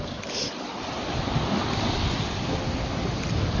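Sea surf washing and foaming against a rocky shore, a steady wash of noise that swells over the first second or two, with wind on the microphone.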